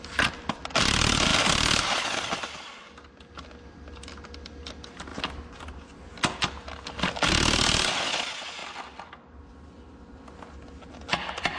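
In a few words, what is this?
impact wrench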